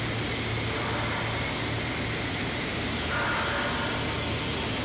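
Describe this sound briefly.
Steady, loud industrial machinery roar with a low hum underneath, the constant running noise of a steel fabrication shop.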